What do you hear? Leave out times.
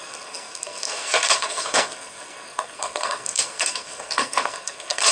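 Irregular light clicks and taps of a plastic VHS cassette shell being handled while its small crosshead screws are undone and set down on the table.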